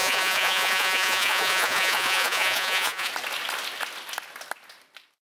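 Audience of schoolchildren applauding, the clapping thinning out and dying away about four and a half seconds in.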